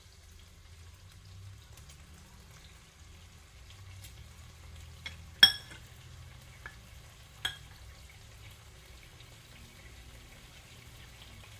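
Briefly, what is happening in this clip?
Meat frying in a pot with a steady low sizzle.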